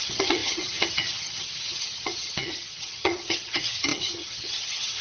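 Sliced onions and ginger-garlic paste sizzling in oil in a stainless steel pan, with a spatula scraping and knocking against the pan in a run of short strokes as they are stirred. The mixture is being sautéed to cook off the raw smell of the ginger-garlic paste.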